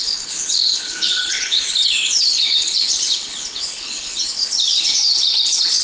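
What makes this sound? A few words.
birds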